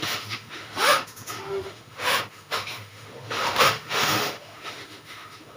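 Backpack zipper being pulled open in several short strokes, with the rustle of the bag's fabric as it is handled.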